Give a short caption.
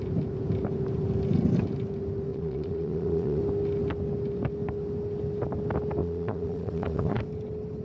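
A moving vehicle heard from inside.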